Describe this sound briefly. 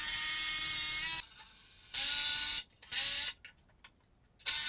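Handheld power drill running in many short bursts, its motor whine shifting in pitch, each burst starting and stopping abruptly.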